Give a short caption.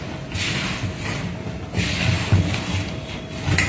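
A hand rubbing and pressing maida flour against a steel bowl while water is worked in little by little for pizza dough.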